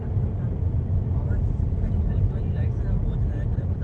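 Steady low rumble of a car driving, heard from inside the cabin, with faint voices in the background.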